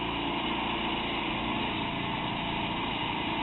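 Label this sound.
engine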